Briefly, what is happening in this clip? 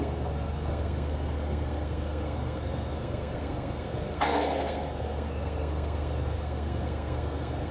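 Drilling rig machinery running with a steady low drone.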